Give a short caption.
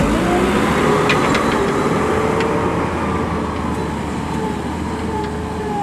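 JCB backhoe loader's diesel engine running as the machine works and drives over loose sand.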